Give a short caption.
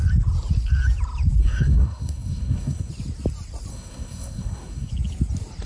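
Waterhole ambience.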